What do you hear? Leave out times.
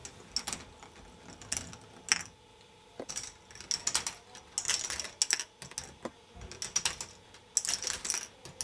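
K'nex ball machine running: plastic balls clicking and clattering irregularly along plastic tracks and lifts.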